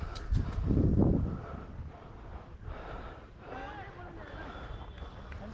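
Wind buffeting the microphone in a low rumble, with a stronger gust about a second in. Faint distant voices call across the field near the middle.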